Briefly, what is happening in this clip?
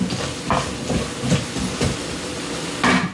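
Sharp knocks and clatter of kitchen utensils and containers being handled while seasoning a stew.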